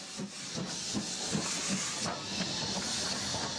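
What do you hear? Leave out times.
Steam locomotive sound of an engine standing at rest.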